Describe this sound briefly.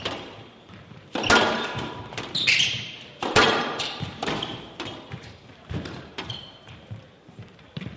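Squash rally.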